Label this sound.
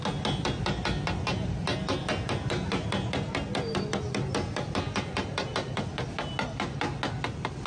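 spatula on griddle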